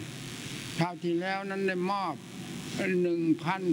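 A man speaking in Thai, in phrases with short pauses, over a steady hiss.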